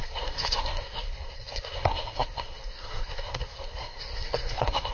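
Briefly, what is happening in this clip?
Mountain bike rolling over a rough dirt trail: irregular knocks and rattles from the bike over a steady low rumble.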